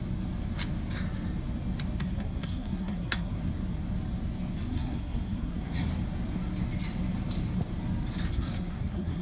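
Steady low machine hum, with scattered faint clicks and ticks over it.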